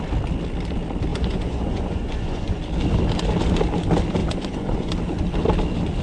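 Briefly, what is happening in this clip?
Mountain bike rolling fast down a dirt trail: tyres running over dirt and rocks with constant rattling and small knocks from the bike.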